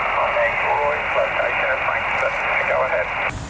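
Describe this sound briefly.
Receiver audio from a portable HF transceiver's speaker on the 40 m band: hiss narrowed to a thin, telephone-like band.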